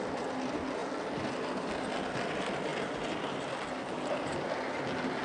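Gauge 0 model train, an NSB Di3 diesel locomotive hauling container wagons, running past: a steady rolling rumble with a faint steady hum.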